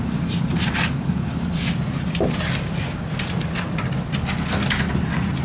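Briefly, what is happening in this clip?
Dry-erase marker writing on a whiteboard: many short scratchy strokes.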